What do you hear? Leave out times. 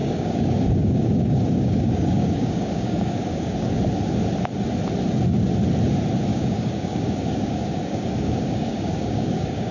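Thunder rumbling in long rolls over a steady wash of rain.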